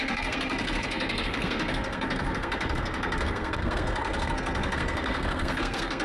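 Massey Ferguson tractor's diesel engine running steadily, with a rapid, even beat.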